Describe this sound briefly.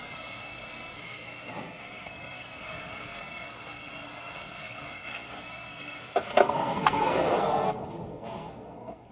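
Oxyacetylene torch flame hissing steadily while it heats the cast-iron cylinder head around a seized exhaust manifold stud.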